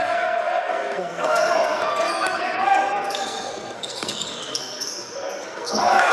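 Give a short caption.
Live basketball game sound in a large hall: the ball bouncing on the hardwood court amid the knocks of play, with voices calling out and echoing in the hall.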